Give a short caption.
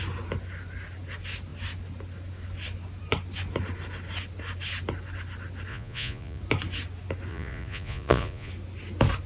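Apple Pencil tip stroking on an iPad Pro's glass screen as lines are drawn.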